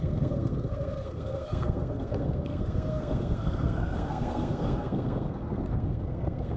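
Sur-Ron Light Bee X electric dirt bike ridden fast on a dirt trail: the motor's whine rises and falls with the throttle, over heavy wind noise on the microphone.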